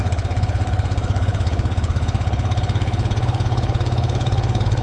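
A small boat's outboard motor running steadily under way, with a rapid even pulsing drone that rises slightly in pitch over the last couple of seconds.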